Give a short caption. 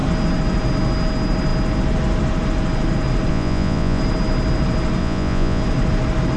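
Helicopter in flight heard from inside the cabin: a steady, loud rush of rotor and engine noise with a constant whine running through it.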